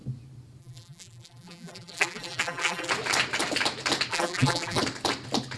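Audience applauding: a few scattered claps at first, swelling into steady applause about two and a half seconds in, then cutting off suddenly near the end.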